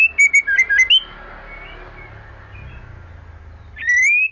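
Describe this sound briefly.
White-rumped shama calling.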